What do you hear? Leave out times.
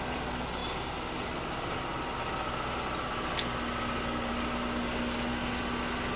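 Doosan mini excavator's diesel engine running steadily under hydraulic load as the machine levers itself up onto a truck bed with its boom and tracks.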